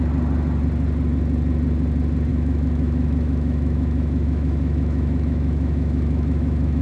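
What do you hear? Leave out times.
Bus engine and drivetrain running as the bus drives along.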